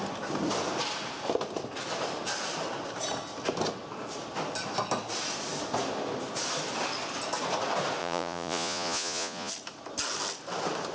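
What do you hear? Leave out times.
Loose screws rattling inside an upturned plastic pachinko machine frame as it is shaken over a plastic bin, with screws clattering down onto the bin floor: a loud, continuous clatter of small clicks and knocks.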